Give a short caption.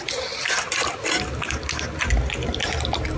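Boston Terrier puppy eating from a stainless steel bowl: wet chewing and licking.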